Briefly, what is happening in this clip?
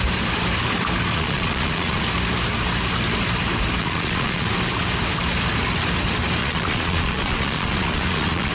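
Small pond waterfall splashing steadily into the water, with a faint low hum underneath.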